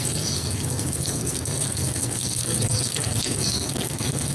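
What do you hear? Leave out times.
Water from a hose pouring and splashing onto a mud-caked rug, trickling and dripping as it runs off into puddles on the floor.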